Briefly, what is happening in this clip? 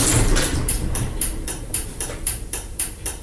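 Old, worn garage door run by its opener, rumbling and rattling as it travels.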